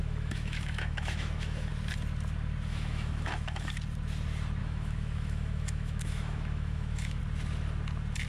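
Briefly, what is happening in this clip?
A vehicle engine idling steadily, with scattered scrapes and gritty crackles as handfuls of sand are thrown down onto the snow around a truck tire for traction.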